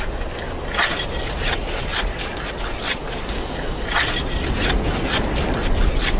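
Irregular rasping scrapes, roughly two a second, against snow or ice, over a steady low rumble.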